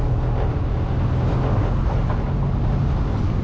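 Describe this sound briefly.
Vehicle driving along a city street: a steady low rumble of engine and road noise, with surrounding traffic noise.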